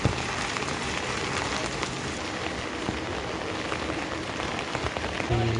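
Heavy rain falling steadily on a wet street, with many small drops ticking on an umbrella overhead. A low steady hum comes in near the end.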